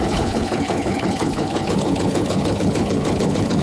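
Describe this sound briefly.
CNY portable embroidery machine stitching steadily, its needle bar making rapid, even strokes through the fabric. This is a test stitch-out after a repair for a dropping presser foot, and the machine is judged fine with no other fault.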